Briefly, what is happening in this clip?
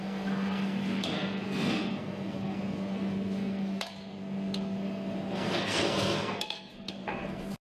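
Kitchen utensils working on metal cookware: a knife and a serving spoon scraping and knocking against an aluminium tray and a steel pot.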